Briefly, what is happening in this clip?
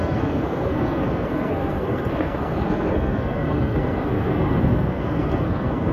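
Steady rush of tyres and wind while riding a Segway Ninebot Max G2 electric scooter along a trail. A jet airplane passes overhead.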